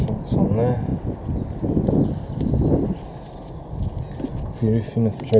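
Mostly indistinct talking, with light clicks and taps of small metal parts, washers and nuts, being handled at an engine's exhaust manifold studs.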